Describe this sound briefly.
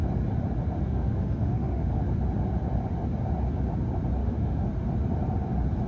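Steady cabin noise inside an airliner descending on approach: a deep, even rush of engine and airflow noise with no change in level.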